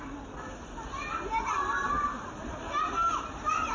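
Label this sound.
children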